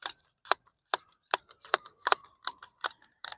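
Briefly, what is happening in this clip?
Fishing line being wound by hand onto a plastic water bottle used as a hand reel.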